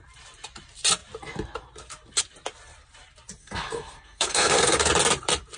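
Green packing tape pulled off its roll with a long, finely ratcheting rasp about four and a half seconds in, lasting about a second. Around it come scattered sharp ticks of hands and the tape roll on the box.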